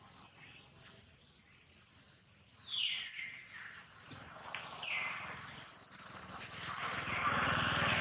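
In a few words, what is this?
bird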